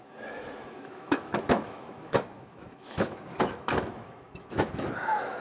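Heavy metal parts clanking and knocking, about eight sharp knocks spread over a few seconds, as the old turbocharger is worked loose from the catalytic converter.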